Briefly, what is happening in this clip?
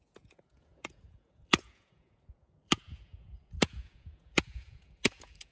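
An axe chopping a small juniper log.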